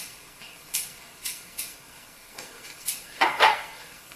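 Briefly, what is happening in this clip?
A string of short clicks and knocks from a drinking glass being handled while someone drinks from it and sets it back down on the tabletop.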